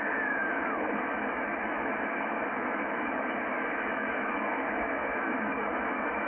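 Shortwave static from a Yaesu FTdx10 transceiver in upper sideband as the dial is tuned up the band. A steady whistle from the German weather fax signal drops in pitch and fades about a second in, and a fainter whistle glides down a few seconds later.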